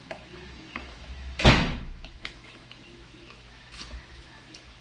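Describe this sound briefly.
Eating sounds: chewing, with small clicks of wooden utensils in a glass bowl.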